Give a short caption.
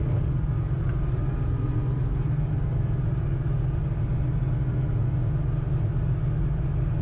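Combine harvester running steadily at work in an oat field: a deep, even engine drone with steady machinery hum above it, unchanging throughout.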